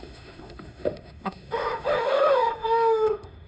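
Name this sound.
rooster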